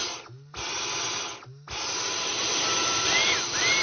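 Dyson V10 cordless stick vacuum running in three spells, its motor cutting out briefly twice and starting again. This is the pulsing a Dyson shows when its filter is clogged. Near the end three short whistles rise and fall over the rushing air.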